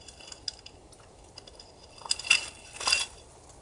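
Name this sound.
firewood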